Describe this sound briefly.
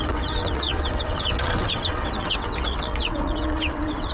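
A flock of newly hatched chicks peeping without pause, a dense chorus of short, high cheeps that overlap one another.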